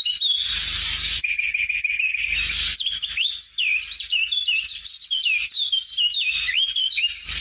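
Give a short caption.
Many small birds chirping and twittering without a break, in quick, high notes.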